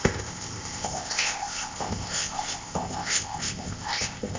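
Wooden spatula stirring and scraping a thick sauce in a nonstick frying pan. A couple of light knocks come near the start, then short scraping strokes about three a second, over a steady low hum.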